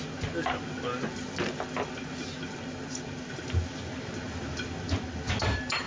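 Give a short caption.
Kitchen clatter.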